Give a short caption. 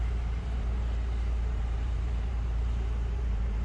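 Houseboat engine running steadily, a constant low hum with a few steady pitched tones over it.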